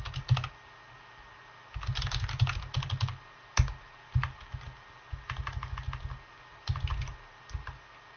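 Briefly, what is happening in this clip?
Typing on a computer keyboard: quick runs of keystrokes, a dozen or so, separated by short pauses.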